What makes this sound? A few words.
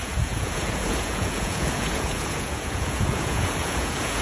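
wind and waves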